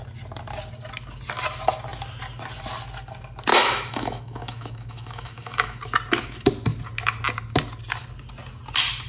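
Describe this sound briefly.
Hands working a wooden Japanese puzzle box: its panels sliding and knocking, giving irregular sharp wooden clicks and taps with faint rubbing between them, over a steady low hum.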